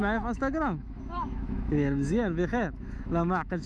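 Voices talking close by, over the steady low rumble of an idling motorcycle engine.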